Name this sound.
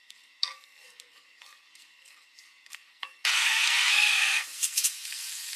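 frying pan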